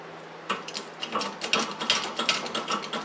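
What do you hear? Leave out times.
Metallic clicking and rattling as a rusty brake backing plate is handled and set up on a hydraulic shop press.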